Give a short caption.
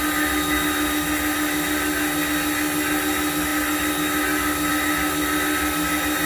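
Haas VF-0 CNC vertical machining center running.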